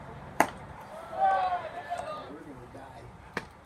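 A single sharp pop of a baseball about half a second in, followed by a drawn-out shouted call, then a fainter pop near the end.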